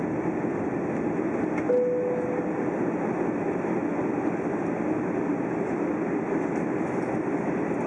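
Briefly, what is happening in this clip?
Steady cabin noise inside an Airbus A320 on its approach: twin turbofan engine hum and rushing airflow, heard from a window seat beside the engine.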